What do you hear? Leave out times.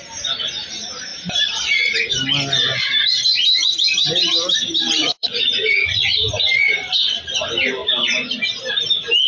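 A crowd of small caged birds chirping together: many short, high, overlapping chirps with no pause.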